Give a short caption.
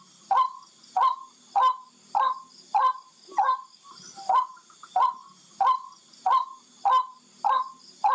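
Barred rail (tikling) calling.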